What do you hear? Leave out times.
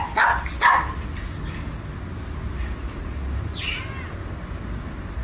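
Pekingese dog barking.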